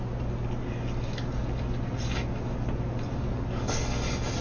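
Biting and chewing a sauced fried chicken drumstick: wet eating noises, with a short burst about two seconds in and a longer one near the end, over a steady low hum.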